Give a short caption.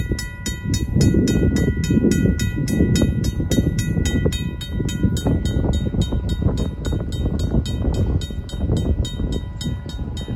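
RACO mechanical crossing bell ringing in fast, even strokes over a low rumble.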